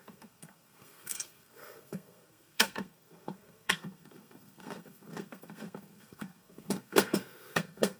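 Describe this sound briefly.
Scattered sharp clicks and knocks of a screwdriver and wire against the metal lugs and screws inside an electric meter socket as a wire is fastened in a lug.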